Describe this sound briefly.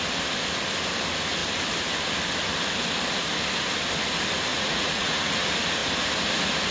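Heavy rain pouring steadily, an even hiss that does not let up.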